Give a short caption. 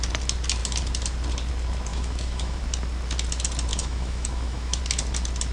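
Computer keyboard typing: uneven runs of faint keystrokes with short gaps between them, over a faint steady low hum.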